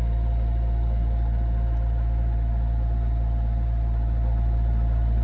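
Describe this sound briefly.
Bobcat skid-steer loader engine running steadily at idle, a loud, even drone with a steady hum, heard from the machine's cab.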